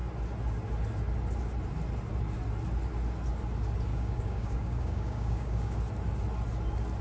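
A steady low rumble of background noise with no change.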